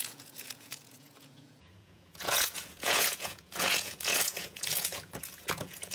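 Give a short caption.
Slime worked by hand: a run of sharp sticky clicks and pops.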